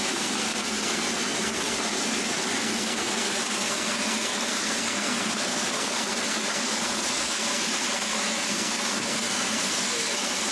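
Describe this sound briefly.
Steady night-market background: a continuous mechanical hum under a loud, even rushing noise, with no clear speech standing out.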